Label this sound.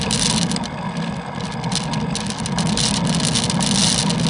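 wind noise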